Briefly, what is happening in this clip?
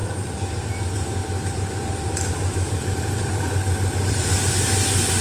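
Diesel locomotive of a passenger train approaching slowly, its engine running with a low steady hum that grows gradually louder.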